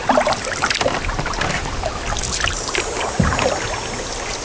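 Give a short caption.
Canoe paddle strokes in lake water: the blade dipping and swishing, with water trickling off it, and a couple of light knocks.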